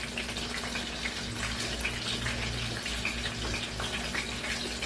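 Hot oil sizzling and crackling steadily in a deep fryer, with a low steady hum beneath.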